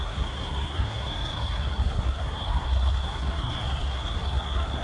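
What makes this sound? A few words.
tone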